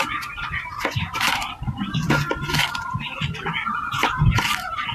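Kitchen knife slicing a red onion on a bamboo cutting board: a dozen or so crisp, irregularly spaced cuts, each blade stroke crunching through the onion layers and tapping the board.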